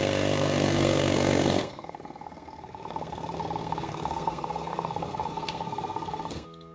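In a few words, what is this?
air chisel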